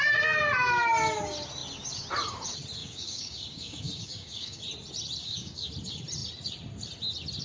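Domestic cat giving one long hostile yowl in a standoff with another cat: the pitch rises quickly, then slides down over about a second and a half. Faint high twittering goes on in the background afterwards.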